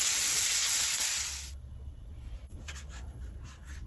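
Whole trout and onions sizzling as they fry in a pan, with a sharp click of the spatula about a second in. The sizzle cuts off suddenly under two seconds in, leaving a low hum and faint clicks.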